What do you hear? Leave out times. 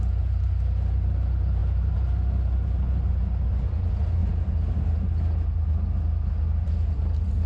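Steady low rumble of a vehicle driving along a road, heard from inside the moving vehicle.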